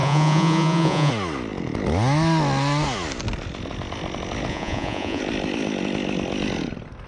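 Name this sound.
chainsaw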